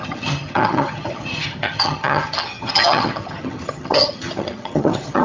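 Cups and dishes clinking and clattering as they are handed round and set down, a quick, irregular run of sharp clinks.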